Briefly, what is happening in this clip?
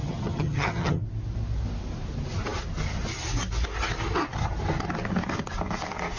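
Cardboard box being handled and opened by hand: irregular scraping and rubbing of cardboard with frequent sharp taps and knocks.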